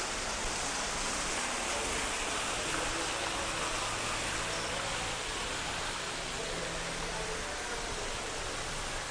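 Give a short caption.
Row of small fountain jets splashing into a shallow pool: a steady rushing hiss of falling water.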